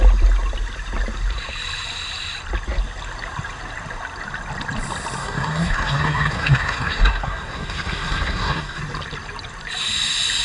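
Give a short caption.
Scuba diver breathing underwater through a regulator, heard through a camera's underwater housing.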